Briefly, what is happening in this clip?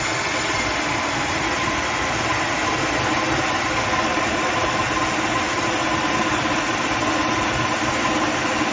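Tramontina 10.8 V cordless drill-driver running steadily under load as a 16 mm spade bit bores into a rough wooden rafter.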